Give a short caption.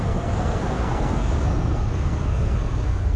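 Wind buffeting a paraglider pilot's microphone.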